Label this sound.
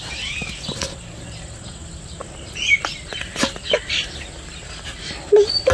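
parakeet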